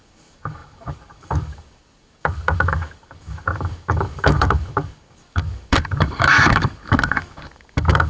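Irregular knocks, bumps and scraping against a plastic kayak hull, carried strongly through the boat to the bow-mounted camera, starting half a second in and getting louder, with the loudest cluster near the end.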